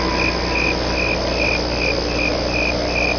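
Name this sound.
cricket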